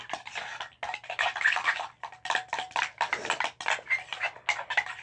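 Spoons scraping and clinking against a glass bowl and a ceramic bowl, stirring a glue-heavy slime mixture in quick, uneven strokes.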